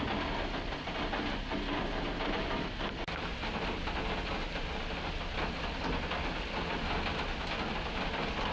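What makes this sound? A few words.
rain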